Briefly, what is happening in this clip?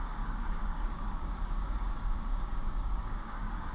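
Steady drone of a light aircraft's piston engine and propeller in cruise, heard from inside the cockpit.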